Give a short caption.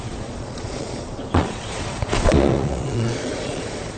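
A 56-degree Smithworks wedge striking a golf ball off a hitting mat, a single sharp crack a moment after the top of the backswing.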